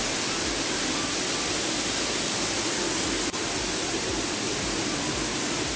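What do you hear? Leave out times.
Man-made waterfall spilling down artificial rock beside the walkway, a steady rushing hiss of falling water.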